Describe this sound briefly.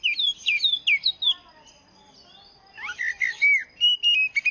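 Caged oriental magpie-robin (kacer poci) singing loudly: fast runs of chirps and sweeping whistled notes in varied phrases, broken by short pauses.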